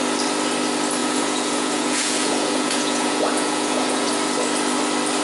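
Aquarium pump running with a steady hum under an even trickle of water, with small clicks and one brief louder splash about one and a half seconds in.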